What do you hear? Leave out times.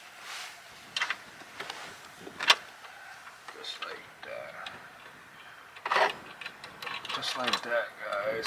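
Small, scattered metal clicks and taps of a nut, bolt and wrench being handled while a locking nut is fitted behind a hood strut's mounting stud.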